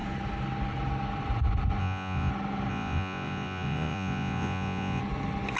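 Steady low electrical-sounding hum with a faint tone, a few low handling bumps about one and a half seconds in, and one sharp plastic click near the end as a small clear plastic ring box is picked up.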